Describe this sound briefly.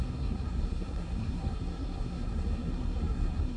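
Steady low rumble of a Ford Mustang driving at road speed, heard inside the cabin: engine and tyre noise.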